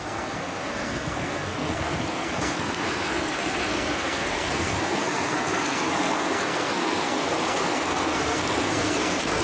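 Shallow mountain stream rushing and splashing over rocks, swelling gradually louder, with a couple of brief knocks near the end.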